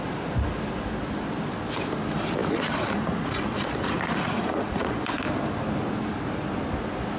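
Handling noise: a brief rustling scrape about three seconds in and a few light clicks and knocks, over a steady background hum.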